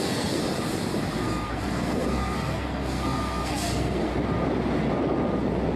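Diesel engines running as a bottom dump semi-trailer discharges its load, with a back-up alarm beeping about once a second. Short bursts of hiss come near the start and about three and a half seconds in.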